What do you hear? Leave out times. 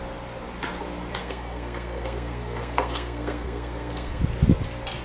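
Scissors snipping and a thin plastic packaging bag crinkling as it is cut and handled.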